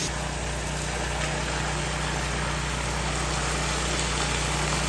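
An engine or motor running steadily: a low, even hum under a constant hiss, settling into a steadier drone just after the start.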